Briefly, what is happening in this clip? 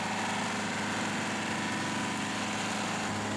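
A JCB tractor's engine running steadily while driving an FAE UMM/S 225 forestry mulcher through brush.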